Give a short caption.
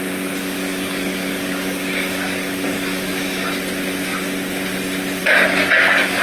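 Steady low hum.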